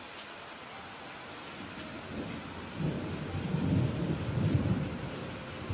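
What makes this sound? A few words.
thunderstorm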